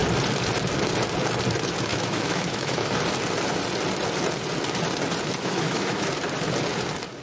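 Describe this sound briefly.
Heavy rain drumming on a car's roof and windscreen, heard from inside the cabin.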